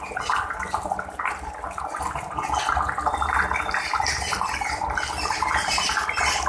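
Fish curry gravy bubbling in a kadai as it simmers, a faint irregular crackle of small bursting bubbles over a low steady hum.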